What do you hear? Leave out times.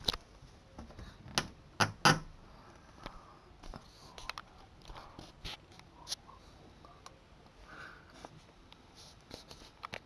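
Irregular sharp clicks and knocks, a dozen or more, scattered over a quiet room background.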